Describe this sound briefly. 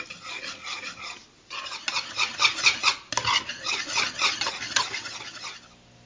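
Wire whisk beating a thick creamy herb sauce in a wooden bowl, the wires clicking and scraping against the bowl in a fast, steady run of strokes.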